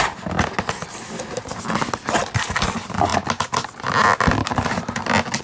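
Corrugated cardboard box lid being worked open by hand: cardboard scraping and rubbing, with many small clicks and taps as the tight flap is pried loose.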